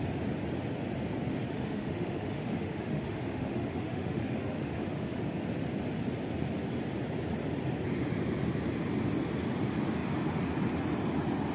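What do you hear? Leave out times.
River water rushing over rocky rapids and a small cascade over a rock ledge.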